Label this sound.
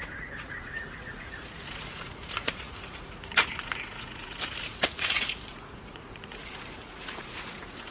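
rustling leaves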